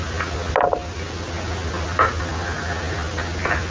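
Close-up eating sounds: a few short, sharp crunches and mouth clicks as food is chewed, the loudest about a second in and another a little past two seconds. A steady low hum lies under them.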